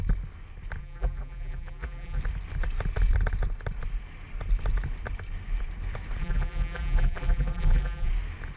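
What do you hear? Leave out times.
Wind buffeting the microphone of a helmet-mounted camera on a downhill mountain bike riding a dirt trail. Under it runs a deep rumble, broken by irregular knocks and rattles from the bike over the rough ground.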